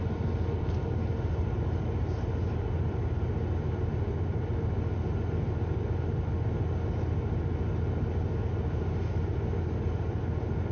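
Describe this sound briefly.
Highway coach's diesel engine idling with a steady low rumble, heard from inside the cabin, with a few faint clicks and rattles.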